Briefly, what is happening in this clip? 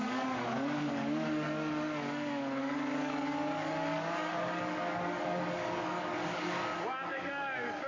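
Two modified production speedway sedans racing side by side on a dirt oval.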